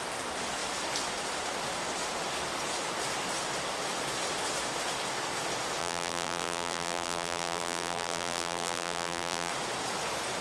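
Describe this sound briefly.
Heavy rain falling steadily, an even wash of water noise with no letup.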